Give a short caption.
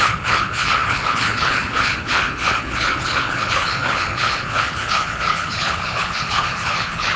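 N-scale model train running.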